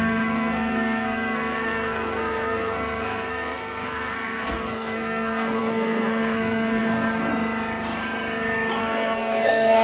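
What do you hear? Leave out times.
Wood-shavings baling press running with a steady hum made of several held tones. It grows a little louder, and its pitch pattern shifts, late on.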